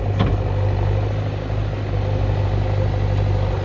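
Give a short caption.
JCB 3DX backhoe loader's diesel engine running steadily as the machine works.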